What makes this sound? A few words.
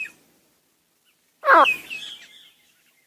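grey francolin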